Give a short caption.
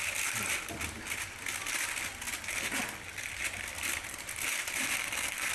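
Clear plastic sheet crinkling and rustling as hands press and smooth it over dough in a tray, in irregular crackles.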